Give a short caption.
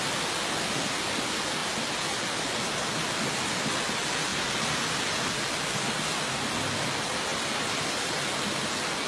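Steady rush of fast-flowing floodwater, an even roar of torrent noise with no break or change.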